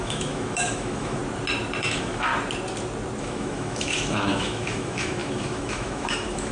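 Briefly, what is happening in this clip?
A metal spoon scooping rice off a ceramic plate, clinking against it in scattered, irregular taps.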